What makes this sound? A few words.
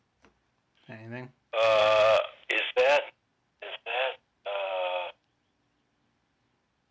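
human voice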